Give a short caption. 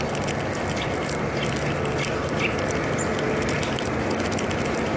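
A small animal feeding on nuts at a window feeder: a fast, irregular scatter of faint clicks and scratches over a low steady hum.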